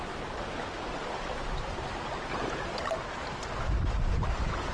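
Steady rush of flowing river water, with wind buffeting the microphone in low rumbling gusts from about four seconds in.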